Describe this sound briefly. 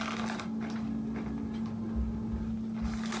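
Doritos chip bag crinkling in several bursts as a hand works in it, along with tortilla chips crunching; a steady low hum runs underneath.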